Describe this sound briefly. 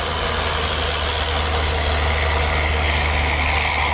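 Diesel locomotives of a Union Pacific rotary snowplow train running under load as they pass, a steady low engine drone under a loud rushing noise.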